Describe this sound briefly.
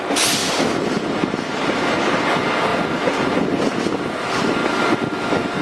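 SNCF TGV high-speed train rolling slowly into the station.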